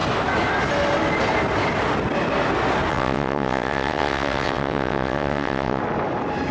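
Train running along the tracks through a station: a loud steady rumble of wheels on rails. Near the end a steady tone with several pitches sets in over it.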